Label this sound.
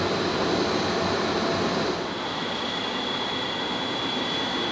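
factory machinery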